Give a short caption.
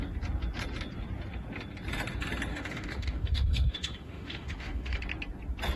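Riding an SLI double chairlift: a steady low rumble of wind and ride noise, with scattered light mechanical clicks and rattles.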